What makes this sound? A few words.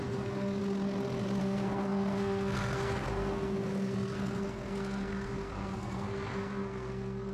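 lawn mower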